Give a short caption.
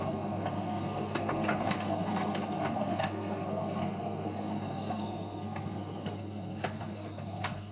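Hotpoint Aquarius WMF520P washing machine running.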